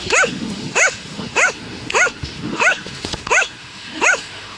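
A dog barking over and over, about eight short barks at a steady pace of roughly one every two-thirds of a second.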